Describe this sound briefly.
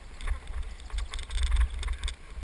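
Wind buffeting and low rumble on a helmet-mounted camera while riding a bicycle down a dirt trail, with scattered knocks and rattles from the bike over the rough ground.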